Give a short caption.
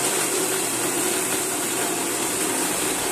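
Palm sugar grinding machine running steadily, a motor hum with a mechanical whir.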